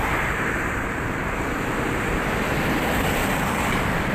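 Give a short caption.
Road traffic passing: a steady rumble of vehicles, with several swelling past and fading away.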